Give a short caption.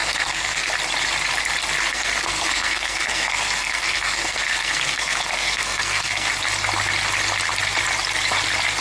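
Whole small Danube whitefish frying in hot oil in a pan, sizzling and crackling with many small pops.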